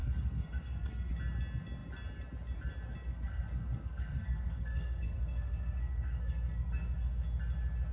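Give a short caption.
Diesel locomotive pulling a passenger train away from the station, its engine running with a loud, steady low rumble as the coaches roll past.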